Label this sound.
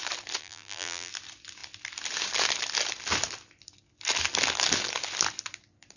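plastic bag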